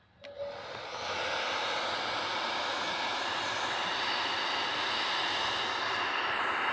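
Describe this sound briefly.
Britânia hand-held hair dryer running steadily, blowing hot air down onto a row of wax crayons to melt them: a steady rush of air with a faint fan whine.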